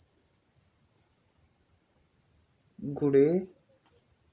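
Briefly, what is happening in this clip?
A steady high-pitched trill, like a cricket's, pulsing rapidly without a break. About seven short, low bits of voice, mumbled or distant, cut in over it.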